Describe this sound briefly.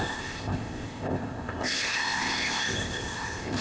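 Passenger coach wheels rolling slowly over station tracks and points, with knocks as the wheels cross rail joints.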